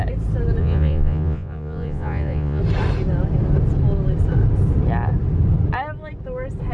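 Steady low road and engine rumble inside a moving car, with voices talking over it. The rumble drops away about five and a half seconds in.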